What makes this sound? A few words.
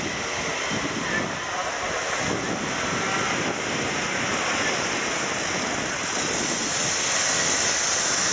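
kart engine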